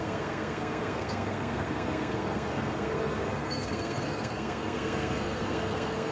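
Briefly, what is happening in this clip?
A 2000 Mazak Multiplex twin-spindle CNC lathe running with its spindle turning, making a steady mechanical noise.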